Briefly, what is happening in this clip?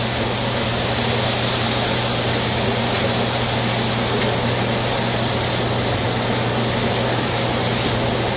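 Fajita meat sizzling in a hot frying pan as it is stirred with a wooden spoon.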